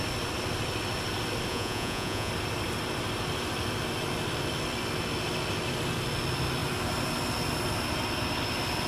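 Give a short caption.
Heavy truck moving along a highway: a steady drone of engine and road noise.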